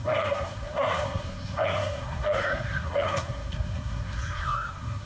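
An animal calling five times in a row, about one short call every 0.7 seconds, each starting sharply and dying away, followed by a few faint high chirps near the end.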